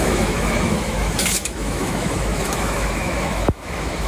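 South Western Railway Desiro third-rail electric multiple unit passing at speed, a steady rush of wheels on rail and air. A single sharp crack near the end, typical of the pick-up shoes arcing on the wet third rail.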